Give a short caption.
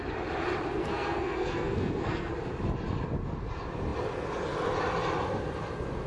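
Boeing 737-800 on final approach with gear down, its CFM56 jet engines droning steadily as it passes and flies away. The noise carries slow sweeping whines that rise and fall in pitch as the airliner goes by.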